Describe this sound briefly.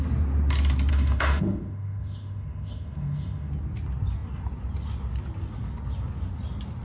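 Hand tools working the loosened rear fender bolts of a motorcycle: scattered metal clicks and clanks.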